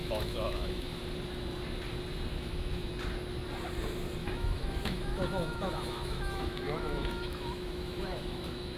Xinying Station, 台南市新營區 - At the station platform
At the station platform, Station broadcasting, The train leaves the station
31 January 2017, 15:58